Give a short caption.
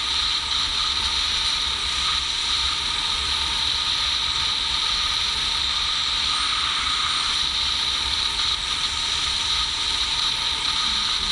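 Motorcycle cruising at a steady speed, with wind rumble on the microphone, a steady engine drone and a constant high hiss or whine. Revs and speed do not change.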